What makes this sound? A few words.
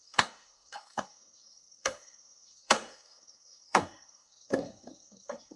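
wood chopping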